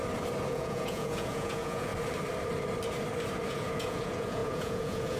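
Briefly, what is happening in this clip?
Stir-frying in a steel wok: a steady burner noise with a hum, over which the metal spatula scrapes and clinks against the wok many times as noodles and egg are pushed and turned.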